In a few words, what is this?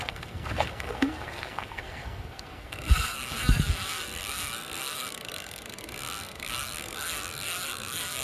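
fishing reel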